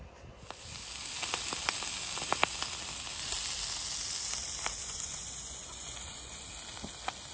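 Bacon sizzling in a frying pan: a steady hiss with scattered pops and crackles, starting about half a second in.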